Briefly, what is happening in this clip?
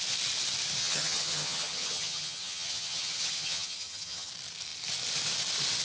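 A spray of water hitting plastic sheeting.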